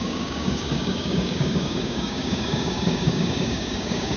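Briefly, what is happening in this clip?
London Underground S Stock train accelerating past on the platform road.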